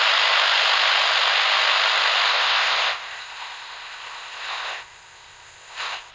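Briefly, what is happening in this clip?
Radio static: a steady hiss with crackles and pops.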